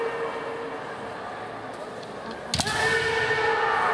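Kendo kiai: a long, held shout from a fencer fades early on; nearly three seconds in, a sharp crack of a bamboo shinai striking is followed at once by another long, steady kiai.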